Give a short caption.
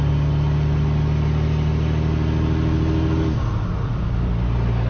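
Kenworth T800's Caterpillar C15 diesel engine pulling through the gears, heard from inside the cab.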